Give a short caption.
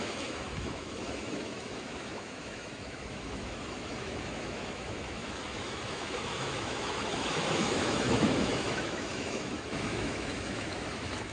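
Small sea waves washing in over rocks and a pebble shore.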